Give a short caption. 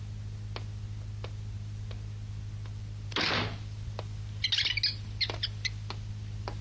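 Scattered knocks, clinks and clunks as a brick kitchen stove is worked and lit with embers, over a steady low hum.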